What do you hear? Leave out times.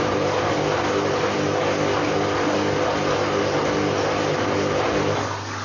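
Candy Grand'O front-loading washing machine turning its drum during the wash: a steady motor hum over water noise.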